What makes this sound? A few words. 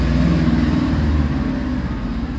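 vehicle engine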